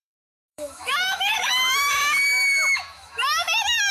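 Young people screaming in high-pitched, drawn-out shrieks: one long scream begins just under a second in and holds for about two seconds, and another starts near the end.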